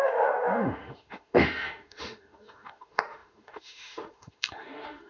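Close-miked eating sounds: chewing and mouth noises, with fingers clicking and scraping as they mix rice on a plate. A short noisy burst comes at the start, and a sharp thump about one and a half seconds in.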